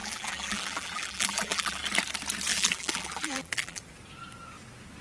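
Live koi (climbing perch) being handled between a bucket of water and a wicker basket: water splashing and wet, slapping clicks as the fish thrash. The splashing dies down about three and a half seconds in.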